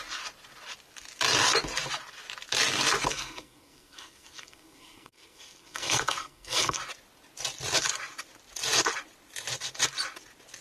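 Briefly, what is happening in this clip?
Chef's knife slicing raw leeks on a wooden cutting board.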